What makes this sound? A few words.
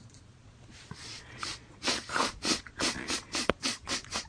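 breathing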